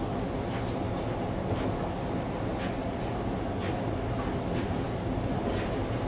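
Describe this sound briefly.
Steady running noise of a train or metro car heard from inside the carriage, with scattered clacks of the wheels over the rails.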